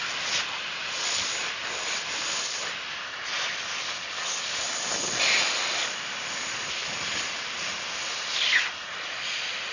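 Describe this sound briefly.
Vacuum cleaner running: a steady rushing hiss of air, strongest in the upper range, with frequent short, sharper surges all through.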